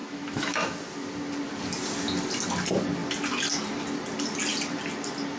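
Hands dipping and splashing in a small bowl of cold water, wetting them before shaping minced meat. A single light knock about half a second in.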